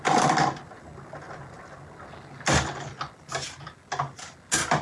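Manual embossing machine being worked as an embossing folder with card stock is run through it: a scraping rustle near the start, then a sharp clack about two and a half seconds in, followed by a few lighter clicks.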